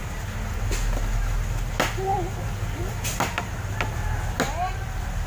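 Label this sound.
machete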